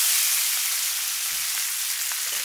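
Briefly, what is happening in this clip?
Sea bass fillets sizzling in butter and rapeseed oil in a steel frying pan, with scattered spattering pops.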